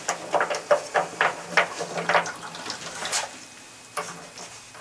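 Irregular metallic clicks and clinks from hand work at the anode rod fitting on top of an electric water heater, as the loosened rod is turned out of its port.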